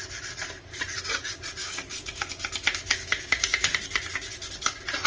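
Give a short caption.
Sanding sponge rubbed in quick back-and-forth strokes over the small plastic trunk lid of a 1/25-scale model car kit, smoothing it for primer.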